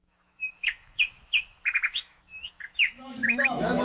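A bird chirping: a string of about a dozen short, high chirps, some sliding downward, spread over about three seconds.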